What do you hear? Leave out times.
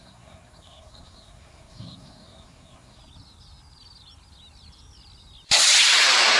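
Birds singing over faint wind.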